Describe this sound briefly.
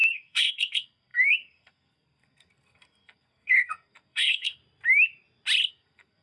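Caged male greater green leafbird (cucak ijo) singing: loud bouts of short, sharp rising whistles and rapid chirps, broken by brief pauses.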